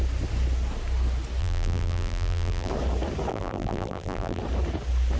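Tour boat underway: wind buffeting the microphone over a low steady rumble and the rush of the churning wake, which grows louder about halfway through.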